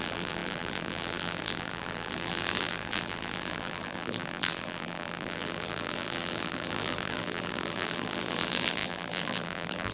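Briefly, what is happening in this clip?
Wood being handled and rubbed during carpentry: a steady scraping and rubbing over a low hum, broken by several short, sharper scrapes.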